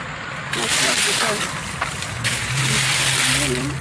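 Rustling and scraping in dry leaves, twigs and soil during a search for a detector signal, with quiet voices murmuring. A steady low hum comes in about halfway through.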